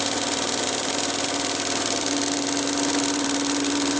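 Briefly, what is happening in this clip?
A hand-guided embroidery machine stitching cord onto fabric.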